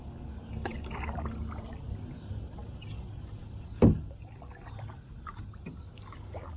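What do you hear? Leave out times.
Wooden canoe paddle stroking through shallow lake water, with small splashes and drips as the blade dips and lifts.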